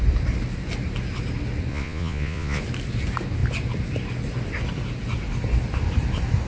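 Two puppies play-fighting, giving short, high whimpers and yips scattered through, one brief whine standing out about halfway.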